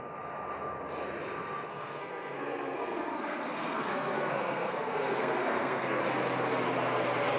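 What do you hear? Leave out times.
ATR 72 twin-turboprop airliner climbing out after takeoff and passing overhead.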